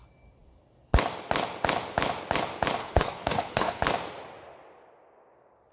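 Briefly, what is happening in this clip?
A single short beep from a shot timer starts the string.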